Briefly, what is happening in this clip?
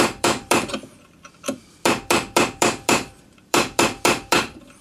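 Plastic tapered hammer striking a silver ring band on a metal anticlastic forming stake, forming its curve.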